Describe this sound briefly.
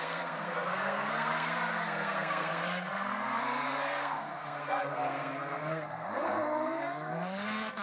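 Drift cars sliding with tyres squealing, their engines revving up and down over and over as the throttle is worked.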